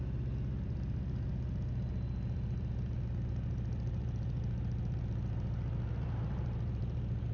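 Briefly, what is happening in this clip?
Harley-Davidson Road Glide's V-twin engine running steadily at cruising speed, with a hiss of wind and road noise over it.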